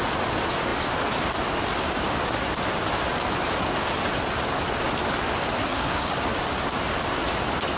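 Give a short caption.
Steady rain: an even hiss of rainfall with scattered light ticks of single drops.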